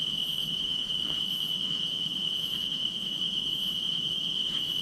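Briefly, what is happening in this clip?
Insect chorus: a steady high-pitched trill.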